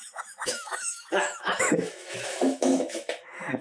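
A man's voice making short, broken non-word vocal sounds that rise and fall in pitch, with a few sharp clicks between them.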